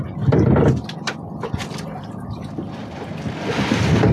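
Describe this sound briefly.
Water sloshing and splashing against the hull of a small outrigger boat, with wind buffeting the microphone in irregular gusts.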